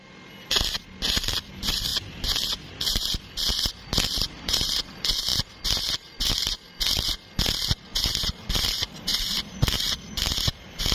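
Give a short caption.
Stick (SMAW) welding arc on rusty, unprepped steel plate.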